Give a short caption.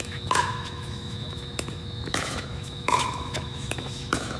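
Pickleball paddles hitting a plastic pickleball back and forth in a rally.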